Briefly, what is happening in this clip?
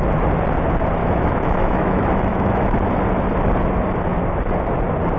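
Motorcycle riding downhill on a mountain road: a steady engine note that shifts slightly in pitch under heavy wind rush on the bike-mounted camera's microphone.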